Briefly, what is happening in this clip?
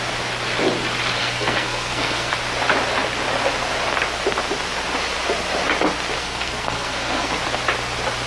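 Steady hiss and hum of an old film soundtrack.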